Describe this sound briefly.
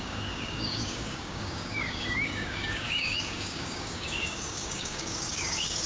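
Forest ambience from a relaxation-sounds app: many songbirds chirping and whistling over a steady low hiss.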